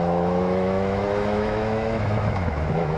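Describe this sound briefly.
Yamaha MT-09's inline-three engine under way, its pitch repeatedly rising as the throttle opens and dropping back at gear changes or when easing off.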